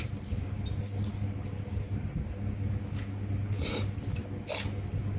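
A person chewing food, with a few sharp clicks and mouth smacks, the loudest about three and a half seconds in, over a steady low hum.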